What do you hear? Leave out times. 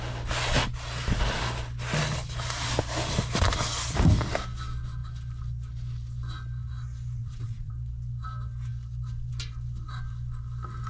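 Hands handling the furnace's blower compartment and blower wheel: irregular scraping and rubbing with a few sharp knocks, over a steady low hum.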